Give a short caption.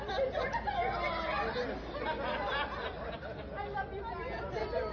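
Overlapping chatter of several people talking at once close by, over a steady low street hum.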